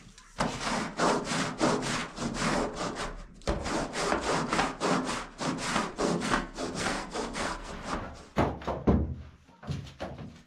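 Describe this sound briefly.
Stiff straw brooms scrubbing a wet floor in rapid, rasping strokes.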